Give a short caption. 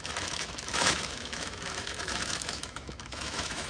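Gift wrapping being unwrapped by hand: irregular rustling and crinkling of paper, with a few louder crinkles.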